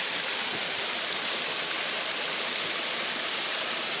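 Small waterfall: a loud, steady rush of falling water.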